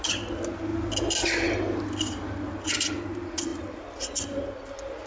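A knife blade paring the sawn end of a linden stock: a series of short, irregular scraping strokes as thin shavings are cut off to smooth away the saw marks.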